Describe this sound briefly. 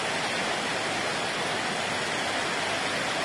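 Torrential tropical-cyclone rain pouring steadily onto a wet road and trees, a dense, even rush with no let-up.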